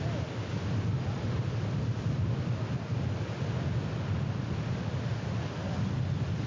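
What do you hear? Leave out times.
Surf breaking and washing over jetty rocks, with wind buffeting the microphone in a steady low rumble that swells and eases.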